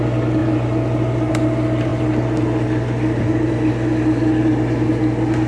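Steady low mechanical hum of a kitchen motor or fan, with a single light click a little under one and a half seconds in.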